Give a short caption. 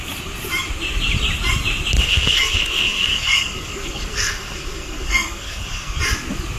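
Poultry clucking and chirping softly and repeatedly while foraging, with two longer rapid trilling calls and a low rumble underneath.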